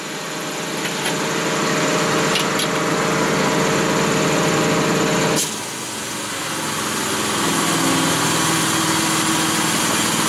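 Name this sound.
impact wrench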